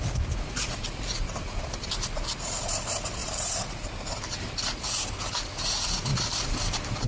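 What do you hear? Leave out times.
Felt-tip marker tips scratching on paper in coloring strokes, faint, with a few sharp clicks as markers are set down and picked up.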